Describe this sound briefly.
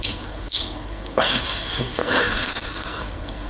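A person chewing a mouthful of century egg: wet mouth clicks and smacks.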